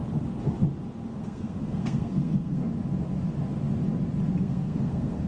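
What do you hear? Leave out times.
Interior running noise of a Class 345 electric multiple unit travelling at speed.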